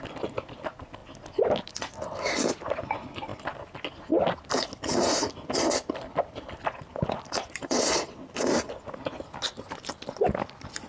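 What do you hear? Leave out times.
Close-miked mouth sounds of eating spicy fire-chicken instant noodles and grilled eel: wet slurps of noodles and chewing, coming in irregular bursts.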